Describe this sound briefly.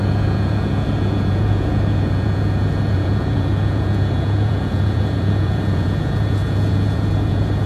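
Engine and airflow noise inside the cabin of a small aircraft in flight: a loud, unbroken drone with a strong low hum and thin, steady high tones over it.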